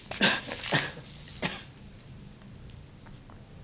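A person coughing: three short coughs within the first two seconds.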